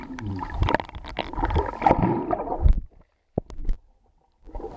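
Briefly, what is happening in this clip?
Water sloshing and gurgling in uneven bursts with deep rumbles, broken by a few short lulls.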